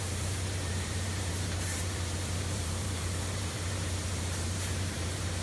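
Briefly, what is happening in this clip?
750 W fiber laser cutting machine running while it cuts carbon steel sheet.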